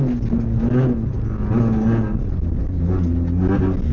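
Rally car engine heard from inside the cabin, under hard throttle on a dirt stage, its pitch rising and dropping several times as the driver accelerates and shifts.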